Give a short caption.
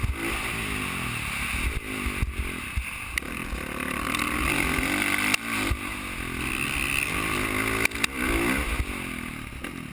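Motocross dirt bike engine revving up and down over and over as the rider works the throttle around a dirt track, heard from the rider's helmet camera.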